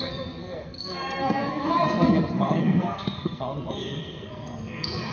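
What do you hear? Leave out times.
Basketball game sounds in a large, echoing gym: a ball bouncing on the hardwood floor amid shouting voices.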